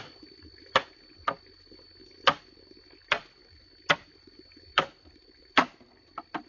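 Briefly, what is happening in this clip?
Hook-tipped machete chopping into a green bamboo pole.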